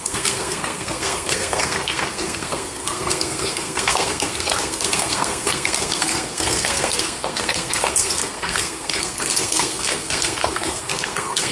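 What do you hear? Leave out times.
Wet, soapy hands rubbing a sliver of bar soap into thick lather: faint, continuous squishing made of many small, irregular wet clicks.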